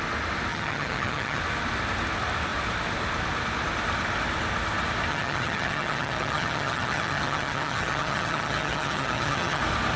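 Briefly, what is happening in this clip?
Antique Allis-Chalmers tractor engines running at low speed as the tractors drive past in a slow parade line.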